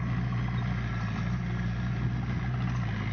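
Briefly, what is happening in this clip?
Diesel engine of heavy earth-moving equipment running at a steady speed. After a brief dropout late on, the engine note wavers up and down as it works.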